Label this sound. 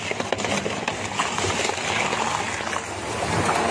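shredder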